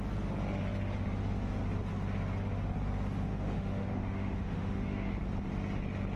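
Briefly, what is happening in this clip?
Fishing boat's engine running at a steady speed, a loud unbroken low drone.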